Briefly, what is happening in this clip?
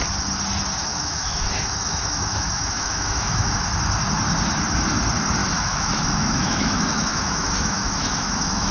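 A steady, high-pitched chorus of insects chirring in the background. Over it come faint, occasional light scrapes and clicks as a skinning knife slices meat off a deer hide on a fleshing beam.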